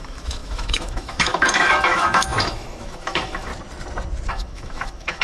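Rusty steel scaffold coupler being handled and fitted onto a scaffold tube: repeated metal clicks and clinks, with a stretch of grating metal-on-metal scraping about one and a half seconds in.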